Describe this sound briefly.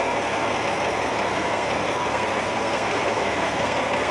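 Diesel semi-truck engine running at a steady idle, an even drone with no change in speed.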